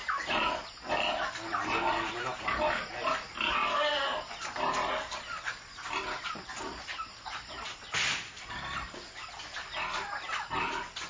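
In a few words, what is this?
pig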